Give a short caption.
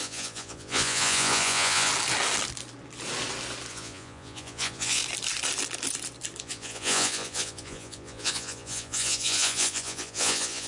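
Foil trading-card pack wrappers crinkling and tearing as packs are opened one after another, in repeated bursts.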